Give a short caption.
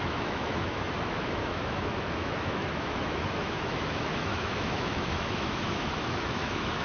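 Fast mountain stream rushing in white water over rocks: a steady, loud rush.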